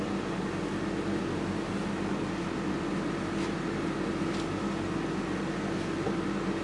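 Steady mechanical hum of a running appliance motor: a few fixed tones over an even noise that does not change.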